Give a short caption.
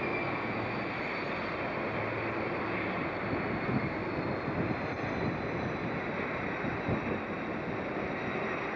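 Multiple-unit passenger train running along the track: a steady running noise with a faint high whine that slowly falls in pitch.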